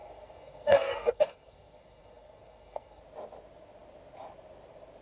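A person coughs in a short burst of two or three quick coughs about a second in, over a steady hum inside the car.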